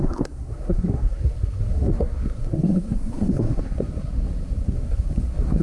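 Underwater audio from a camera held just below the water's surface: a steady low rumble of water against the submerged camera, broken by many irregular dull knocks.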